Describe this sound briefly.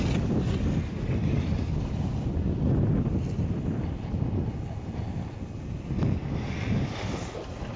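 Ride on a chairlift, the Beaver Run SuperChair: wind rushing over the microphone, with a low hum from the moving haul rope and tower sheaves.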